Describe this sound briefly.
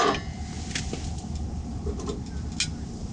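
Handling noises.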